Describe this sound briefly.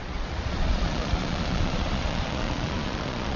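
Wind gusting and buffeting the microphone, a steady rush with low thumps.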